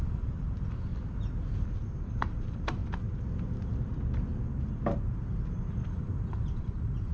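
Footsteps while walking, a handful of irregular sharp knocks with the loudest about four and a half seconds in, over a loud, steady low rumble.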